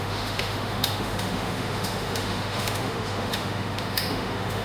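Eating by hand: scattered small clicks and soft smacks of someone chewing and picking apart grilled saba mackerel with their fingers.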